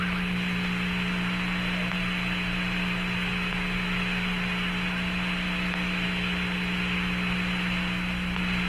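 Steady hum and hiss of the Apollo 14 air-to-ground radio channel left open with nobody speaking, with a few faint clicks.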